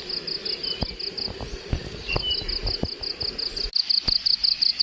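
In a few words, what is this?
insect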